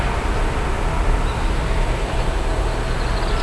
unna, breitenbach areal, at the railway tracks
eight o'clock in the morning of a sunny spring day, the church bells of the town in the distance - trains passing by - announcements of the near station in the distance
soundmap nrw - social ambiences and topographic field recordings